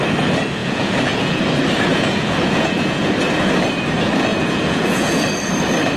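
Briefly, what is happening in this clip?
Freight train of covered sliding-wall wagons rolling past close by: a steady loud rumble of wheels on rail with clatter from the wheels. A thin, high squeal from the wheels runs over it.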